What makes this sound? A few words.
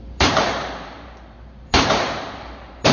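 pistol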